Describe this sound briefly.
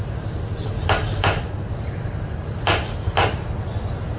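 Kitchen knife chopping raw pork on a thick round wooden chopping block.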